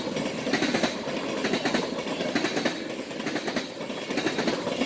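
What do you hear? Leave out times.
Railroad tank cars of a long freight train rolling past close by, their wheels clacking rhythmically over rail joints over a steady rumble.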